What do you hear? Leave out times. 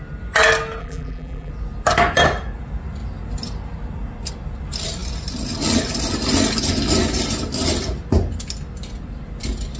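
Hand-cranked rotary egg beater working in a ceramic mixing bowl.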